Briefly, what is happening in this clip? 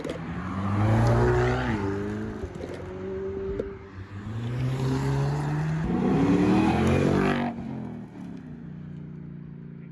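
Cars driving out one after another, their engines revving up and dropping back through gear changes. There are three loud surges.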